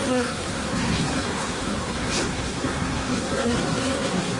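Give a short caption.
Honeybees buzzing at the hive entrance: a faint, steady hum from many bees flying in and out. Now and then a single bee passes close.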